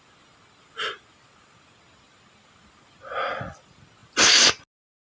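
A man sneezing: a few short breathy build-up sounds, then one loud, sharp sneeze about four and a half seconds in.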